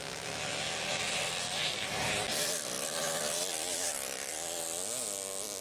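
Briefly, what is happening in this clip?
Small two-stroke moped engines running at race speed.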